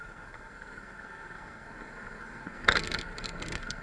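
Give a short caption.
Yamaha 660 single-cylinder dual-sport motorcycle running steadily along a rough gravel track, with scattered knocks and rattles from stones and bumps.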